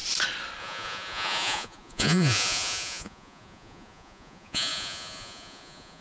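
A man breathing close to the microphone: a sharp exhale, then a short voiced sigh falling in pitch, then another breath starting suddenly about four and a half seconds in and fading away.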